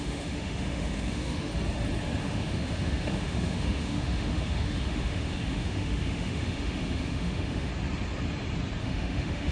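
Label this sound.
freight train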